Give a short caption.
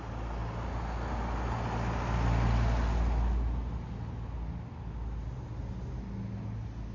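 An SUV driving past close by.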